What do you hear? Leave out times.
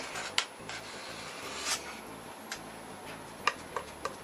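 Painter's knife scraping and smoothing a bead of sealant across a foam board: soft rubbing strokes.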